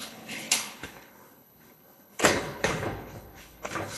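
Clanks and knocks of a welded sheet-metal grille shell and hand tools being handled on a steel workbench. The loudest comes about two and a half seconds in, followed by a short ringing, with lighter knocks before and after it.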